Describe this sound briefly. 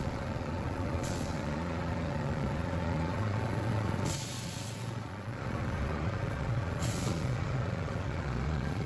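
Silage bagging and press machine running steadily: conveyor and electric motors.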